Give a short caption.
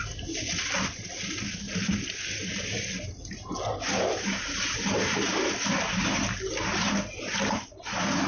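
Wet sand-cement chunks squeezed and crumbled by hand in a tub of muddy water, with a hand swishing through the water: gritty, irregular squelching and splashing.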